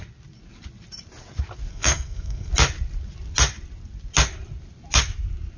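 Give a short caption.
A log being split into quarters for a Swedish torch.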